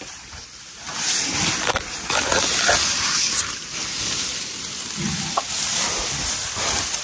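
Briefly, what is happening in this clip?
Dry grass rustling and crackling as elephants feed close by, tearing up and chewing grass.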